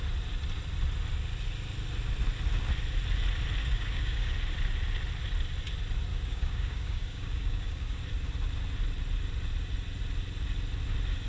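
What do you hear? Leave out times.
Suzuki GS500E's parallel-twin engine running at a steady pace under way, mixed with heavy low wind rumble on the camera's microphone.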